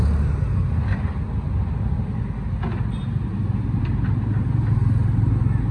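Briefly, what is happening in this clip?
JCB backhoe loader's diesel engine running steadily while its bucket digs silt and rubbish from a riverbed.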